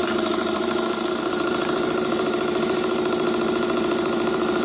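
Burnac Vulcan vertical toy steam engine running steadily under steam with a rapid, even beat.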